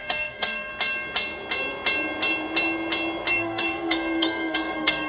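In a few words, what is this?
crossing bell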